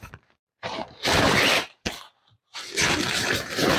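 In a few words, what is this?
carry bag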